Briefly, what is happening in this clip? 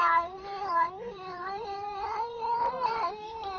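Domestic tuxedo cat yowling.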